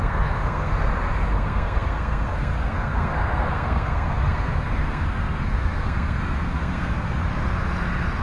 Taitung Forest Park, Taiwan - Environmental sounds
Traffic Sound, Environmental sounds, Binaural recordings, Zoom H4n+ Soundman OKM II ( SoundMap20140117- 9)